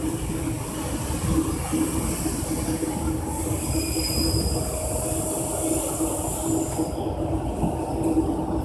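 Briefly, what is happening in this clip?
Electric train running on the elevated tracks, with a steady low hum.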